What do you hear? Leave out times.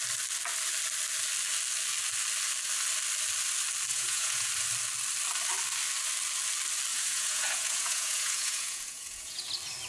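Ground-beef burger patties sizzling steadily in a hot frying pan.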